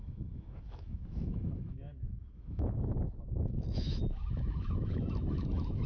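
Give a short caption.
Wind buffeting the microphone while a fish is fought and reeled in on a spinning rod and reel.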